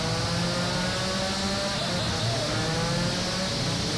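Demolition derby cars' engines running hard at high revs, loud and continuous, one engine's pitch sagging and climbing again about halfway through.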